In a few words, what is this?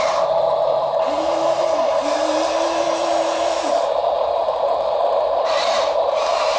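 RC excavator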